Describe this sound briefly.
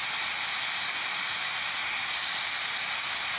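iPhone 12's iOS 15 Background Sounds feature playing "Bright Noise" through the phone's speaker: a steady, even hiss weighted toward the treble.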